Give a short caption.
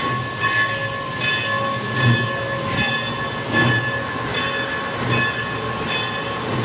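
Everett Railroad No. 11, a steam locomotive, and its train rolling slowly past.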